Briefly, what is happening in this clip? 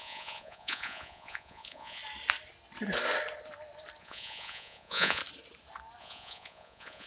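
Steady high-pitched insect drone from the surrounding forest.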